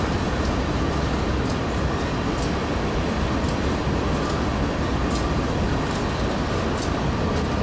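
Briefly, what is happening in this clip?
Covered hopper cars of a grain train rolling past steadily: a continuous rumble of steel wheels on rail, with scattered clicks over the joints.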